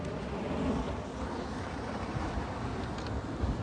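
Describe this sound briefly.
Sea washing against rocks, with wind on the microphone.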